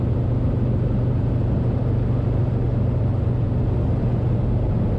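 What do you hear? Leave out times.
Harley-Davidson Softail Slim's V-twin engine running steadily at highway cruising speed, with a steady low drone and a constant wash of wind and road noise.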